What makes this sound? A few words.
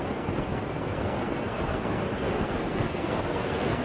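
wind noise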